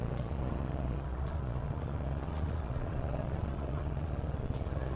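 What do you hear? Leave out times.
Royal Enfield Hunter 350 single-cylinder engine running steadily at highway speed, heard from the moving bike, with road and wind noise.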